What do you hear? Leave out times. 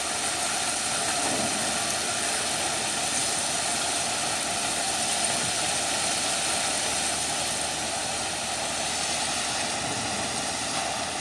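Diesel locomotive engine running steadily while hauling ballast hopper cars, with a few low rumbling bursts.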